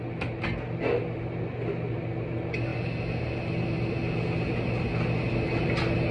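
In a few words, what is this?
machine hum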